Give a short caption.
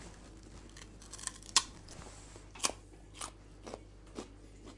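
Raw carrot being bitten.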